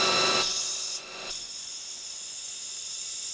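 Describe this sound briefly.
SMART CNC lathe machining a brass bar: a loud, steady mix of spindle whine and cutting noise with several steady tones.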